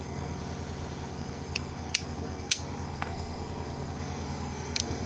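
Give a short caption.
An engine running steadily, a low even hum.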